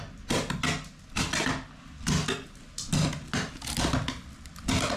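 A long-handled hand tool striking concrete and rubble in a floor hole, about a dozen sharp, uneven blows at roughly two a second as the floor is broken out.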